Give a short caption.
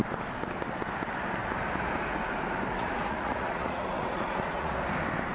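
Highway road and wind noise coming in through the open driver's window of a 2003 Ford F-150 pickup on the move: a steady rush.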